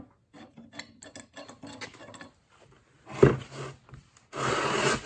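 Pipe wrench being fitted and seated on a steel pipe fitting held in a bench vise: light metal clicks and taps, then two louder rasping scrapes, the second ending in a sharp metal clank.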